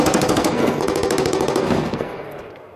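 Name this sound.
machine gun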